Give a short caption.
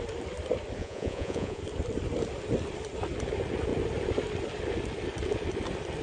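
Bicycle ride noise: wind buffeting the microphone over a steady rolling rumble from the bike on a paved path, with a few sharp clicks along the way.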